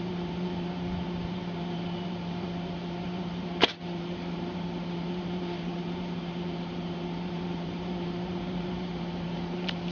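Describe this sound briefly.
Steady electrical hum of a Lincoln AC-225 stick welder powered up with no arc struck, together with the 12-volt-to-220-volt power inverter feeding it from batteries.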